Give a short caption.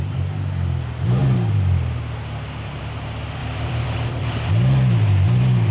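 Ferrari F12berlinetta's V12 through a Capristo exhaust, idling and blipped in short revs, about five in all. Each rises and falls in pitch.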